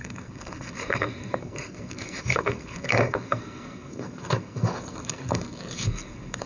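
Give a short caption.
Slime being handled: irregular small sticky clicks and pops as it is poured, stretched and pressed by fingers, with a few knocks of plastic tubs.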